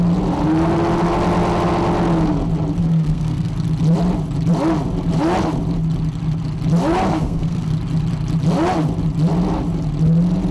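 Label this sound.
car engine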